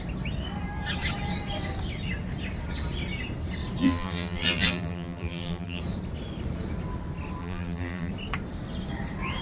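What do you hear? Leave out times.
A flock of house crows at a food bowl.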